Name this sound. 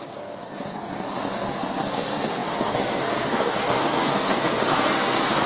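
firework fountain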